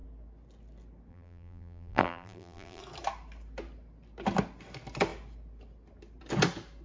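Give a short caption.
Food processor pulsing in short bursts, one after another, its blade cutting cold butter into flour for pastry dough.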